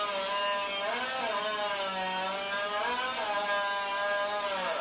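Two-stroke chainsaw running at high revs and cutting wood. Its pitch sags under load about a second in, again around three seconds, and drops deeply near the end.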